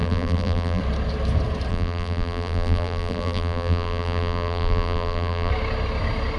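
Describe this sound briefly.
BR Class 14 diesel-hydraulic locomotive's engine idling steadily.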